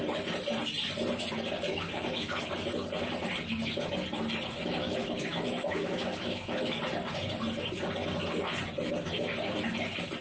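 Water falling and splashing steadily into a large plastic tub, a dense continuous splashing with no pauses.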